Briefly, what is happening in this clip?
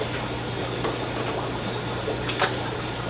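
Steady running-water noise from the aquarium setup over a low constant hum.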